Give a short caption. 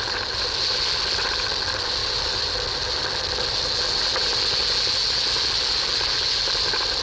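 Airflow rushing over a light aircraft gliding in with its engine out.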